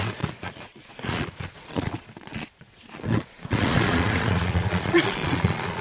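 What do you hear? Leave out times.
Wind buffeting the microphone.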